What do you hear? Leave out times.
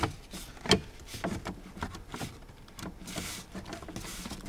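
Hard plastic steering column cowl trim being handled and lined up against the column.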